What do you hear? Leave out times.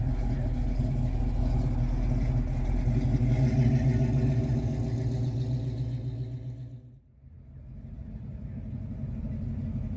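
A car engine idling close by, a steady low hum with an even pitch.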